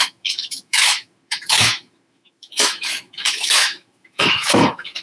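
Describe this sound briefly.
Crinkly packaging being handled: a quick, irregular run of sharp crinkles and snaps, about a dozen in all.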